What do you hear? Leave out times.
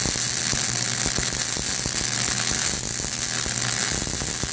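MIG (GMAW) welding arc on steel, fed with 0.035 ER70S-6 wire, giving a steady crackling sizzle through one long continuous bead.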